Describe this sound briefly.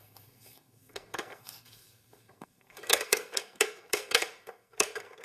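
Plastic clicks and clacks of a baby's purple pop-up animal toy as its buttons and pop-up figures are worked by hand. The clicks come irregularly, in quick clusters of several at a time.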